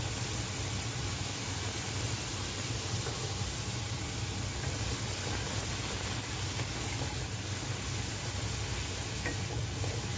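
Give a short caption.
Strips of celery, pork and tofu sizzling in a hot wok as they are stir-fried with a wooden spatula, with light scrapes and taps.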